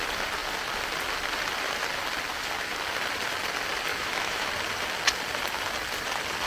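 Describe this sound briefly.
Heavy rain falling steadily.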